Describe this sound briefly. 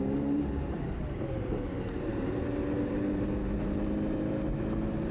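Mazda RX-7's 13B twin-rotor engine pulling under way, heard from inside the cabin.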